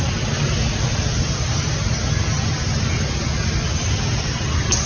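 Steady low rumble and hiss of outdoor background noise, with one brief click near the end.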